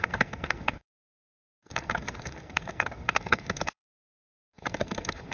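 Silver Fox Bushcraft Knife cutting into a wooden spoon blank in quick short strokes: runs of sharp little clicks and scrapes as the blade takes off shavings. Three runs come about a second apart, with dead silence between them.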